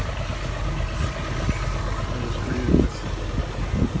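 Steady low drone of a traditional Kerala houseboat's engine running as the boat cruises.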